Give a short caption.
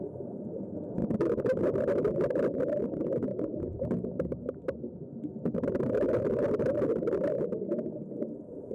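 Muffled underwater sound through a camera housing.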